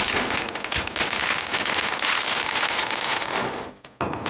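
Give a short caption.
Crinkling and crackling of a clear plastic bag and cardboard box being opened and handled. It comes as dense runs of small crackles, with short breaks between them.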